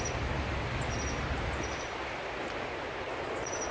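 Steady outdoor background noise with a few short, high-pitched bird chirps.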